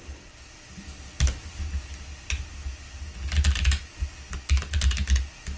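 Typing on a computer keyboard: irregular keystrokes in short runs. There is a sharp single keystroke about a second in, and quicker flurries of keys in the second half.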